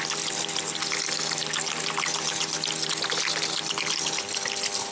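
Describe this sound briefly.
Water pouring from an upended 5-gallon plastic water jug into the tub of a top-load washing machine.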